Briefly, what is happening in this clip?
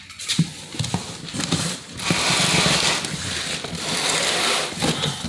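Long cardboard box being handled and opened, with its flaps scraping and rustling.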